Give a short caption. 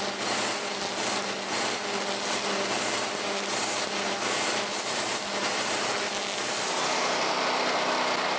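Electric string trimmer whirring and cutting grass in uneven swishes, over the steady running of a 3.6 kVA Nagano gasoline generator that is powering it under about 1200 W of load.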